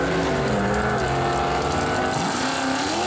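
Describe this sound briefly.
Supercharged Ford pickup's V8 revving hard during a tyre-smoking burnout, with tyre squeal, the revs rising and falling again and again.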